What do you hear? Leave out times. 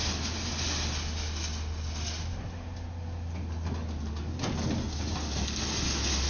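Hydraulic excavator running steadily while its bucket tears into a wooden house with a corrugated-iron roof: timber and metal roofing sheets crash and clatter.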